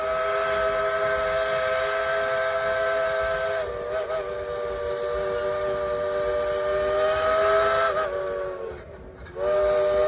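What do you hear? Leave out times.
Steam whistle of a 1938 Baldwin 2-8-2 narrow-gauge steam locomotive, sounding several notes at once in two long blasts.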